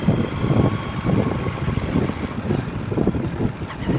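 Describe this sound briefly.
Riding on a motorcycle: uneven wind rushing over the microphone together with the low rumble of the bike's engine and tyres on the road.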